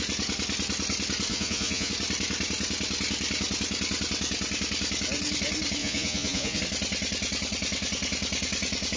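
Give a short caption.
Old Petter stationary diesel engine running steadily at an even speed.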